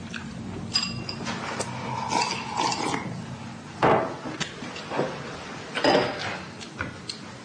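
Chopsticks and porcelain bowls clinking and knocking during a meal: a scatter of sharp clicks and knocks. The two loudest come about three and a half and five and a half seconds in.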